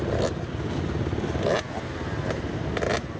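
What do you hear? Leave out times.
Motocross bike engine running steadily at idle, with scattered knocks and clatter as the bike is handled.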